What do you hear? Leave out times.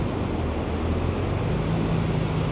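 Ocean surf breaking and washing up the beach, a steady rushing wash, with wind on the microphone.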